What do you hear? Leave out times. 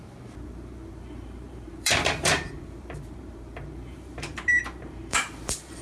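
A few sharp clanks as a small pot is set on a gas hob's burner grate.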